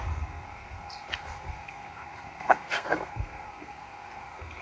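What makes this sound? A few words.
gold pan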